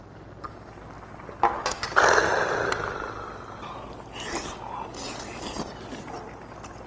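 A man's sharp, hissing exhale after downing a shot of soju. It comes suddenly about two seconds in, just after a few clicks, and fades over about a second, with softer eating sounds after it.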